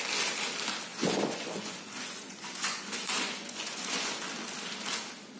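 Clear plastic bag and wrapping crinkling and rustling in irregular bursts as small parts are unwrapped by hand.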